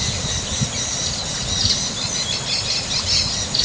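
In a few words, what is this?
birds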